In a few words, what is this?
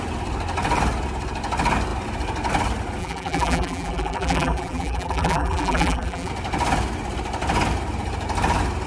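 engine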